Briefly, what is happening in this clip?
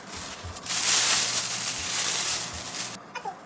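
A kitchen knife cuts through a sheet of cookie dough, its blade tapping on the cutting board in scattered sharp clicks.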